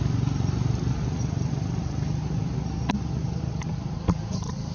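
A steady low rumble, fading slightly, with four sharp clicks in the second half.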